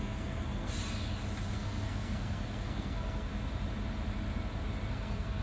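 SJ X2000 high-speed train's electric power car standing at the platform, humming steadily with a low drone and a couple of steady tones from its running equipment. A brief hiss about half a second in.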